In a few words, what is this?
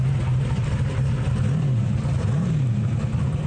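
car engine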